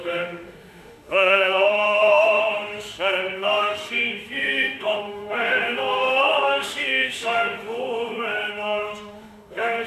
Heybeli Island, Istanbul - Vespers in the chappel of the theological school Chalki